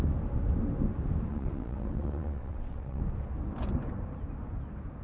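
Outdoor background rumble, low and steady, slowly fading, with one faint click about four seconds in.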